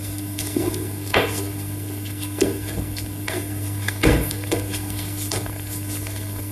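Light handling noises: a handful of short knocks and clicks as hands shift and set down a speaker enclosure panel with a foam gasket ring, over a faint steady hum.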